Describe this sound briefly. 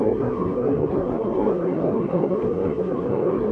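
Interior running sound of a JR Hokkaido 731-series electric train motor car with Hitachi IGBT VVVF traction control: steady wheel-on-rail and motor noise at speed.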